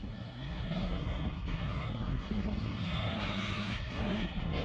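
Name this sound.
dirt bike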